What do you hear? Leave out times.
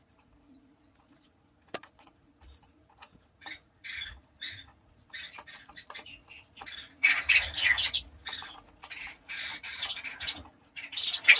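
Cotton cord rubbing and sliding as it is drawn through the loops of a flat round mat knot.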